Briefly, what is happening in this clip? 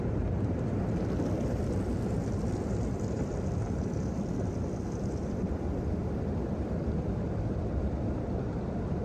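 Automatic car wash heard from inside the car: a steady, heavy rumble of water and wash equipment working over the body and glass.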